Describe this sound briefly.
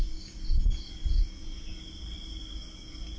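Crickets chirping.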